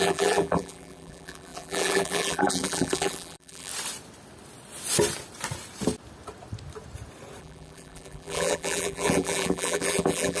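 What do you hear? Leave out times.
Bow saw cutting through a log in quick back-and-forth strokes.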